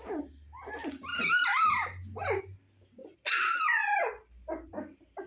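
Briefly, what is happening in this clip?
Very young husky puppies, about 25 days old, yipping and whining in a long string of short high calls, several rising and falling, with a few little barks.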